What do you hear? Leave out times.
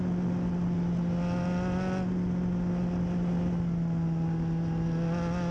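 Open-wheel formula race car's engine, heard from an onboard camera at racing speed.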